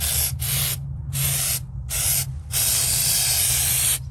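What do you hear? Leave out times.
Aerosol can of spray-on rubber coating hissing as it is sprayed onto a latex prop, in many short bursts broken by brief pauses.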